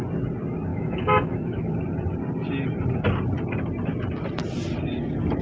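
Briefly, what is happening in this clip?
Steady engine and road noise heard inside a moving Hyundai hatchback's cabin.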